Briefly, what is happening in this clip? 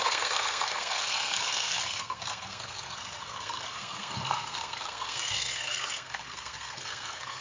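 Small battery-powered toy police car driving over a tiled floor: its little gear motor and plastic wheels rattle and scrape on the tiles. The noise swells louder and fades several times as the car moves nearer and farther.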